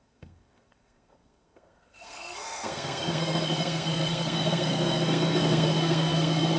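A Milwaukee cordless drill in low-speed drill mode starts a little over one and a half seconds in and turns an annular cutter through thick, freshly oiled steel. Its high motor whine dips slightly as the cutter bites, over a steady low hum from the cut.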